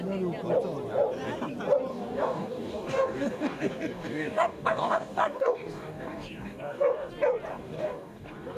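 Dogs barking, many short barks in quick succession, over a background of crowd chatter.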